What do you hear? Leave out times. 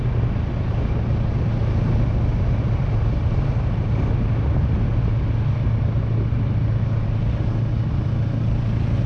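Motorcycle engine running while riding along, mixed with wind noise on the microphone.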